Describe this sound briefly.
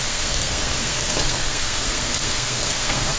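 A handful of faint computer mouse clicks, spaced irregularly, over an otherwise near-silent room.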